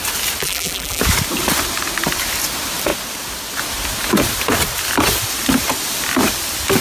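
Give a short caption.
Hiking boots stepping down a wooden trail ladder and onto rock.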